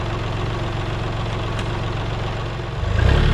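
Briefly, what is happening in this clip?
Compact tractor's diesel engine running steadily under loader work.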